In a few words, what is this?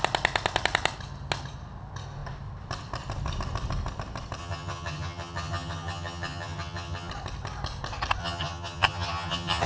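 paintball marker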